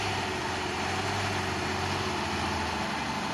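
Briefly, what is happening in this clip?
Air-cooled Deutz diesel engine of a 1962 Magirus-Deutz hose truck running at low speed as the truck creeps along.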